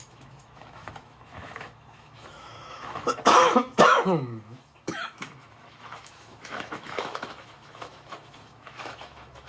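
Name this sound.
cough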